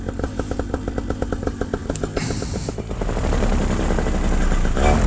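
Macfly paramotor's two-stroke engine idling with an even putter. Near the end the throttle opens and it climbs into a loud, rising run as the 140 cm propeller spins up for the takeoff.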